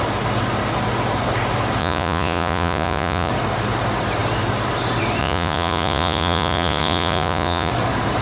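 Dog panting softly and steadily with its mouth open, with a few light clicks near the end.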